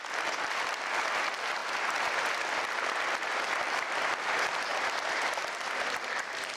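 Audience applauding, the clapping beginning to die down near the end.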